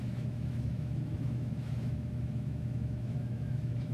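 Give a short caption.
Steady low background hum of the recording room, with a faint steady higher tone and no speech.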